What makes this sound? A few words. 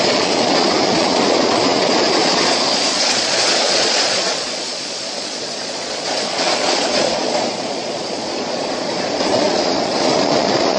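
surf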